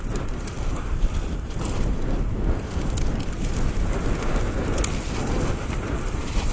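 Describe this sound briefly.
Mountain bike descending fast on a slippery, muddy moorland trail, heard from a headcam: wind buffeting the microphone over the steady rush of tyres on wet ground, with frequent small clicks and knocks from the bike.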